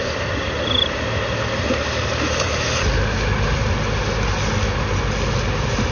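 Steady outdoor rushing noise with wind buffeting the microphone, stronger from about halfway. A brief high chirp comes about a second in, and a sharp click near the end.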